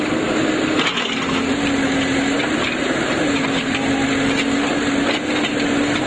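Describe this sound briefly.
Diesel engine of heavy construction machinery running steadily.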